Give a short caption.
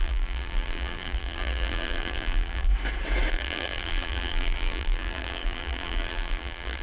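Skis or snowboard edges scraping and hissing over hard-packed snow during a descent, with wind buffeting the helmet-mounted action camera's microphone as a steady low rumble.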